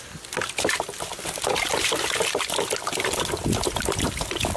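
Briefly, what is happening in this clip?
Whole potatoes tipped from a basket into a plastic tub of water.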